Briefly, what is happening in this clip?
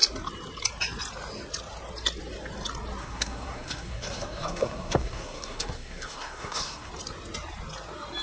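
Close-miked eating sounds: wet chewing and many sharp lip-smacking clicks as rice and fish curry are eaten by hand, over a low steady hum.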